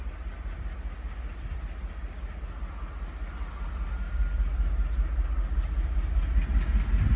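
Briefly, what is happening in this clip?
ALCO WDM3D diesel locomotive's V16 engine chugging under heavy load as it approaches, pouring out black exhaust smoke.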